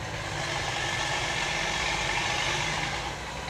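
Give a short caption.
An engine idling steadily.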